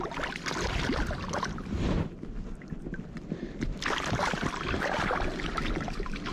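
Shallow water splashing and sloshing at the water's edge as a freshly landed trout is unhooked and handled, in irregular bursts that grow louder in the second half.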